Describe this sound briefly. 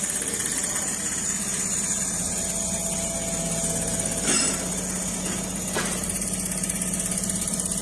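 Richpeace automatic furniture sewing machine running steadily, stitching a quilted panel non-stop.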